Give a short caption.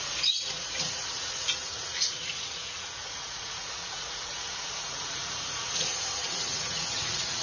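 Kitchen faucet running into a stainless steel saucepan as canned red beans are rinsed in it, a steady rush of water filling and swirling in the pot.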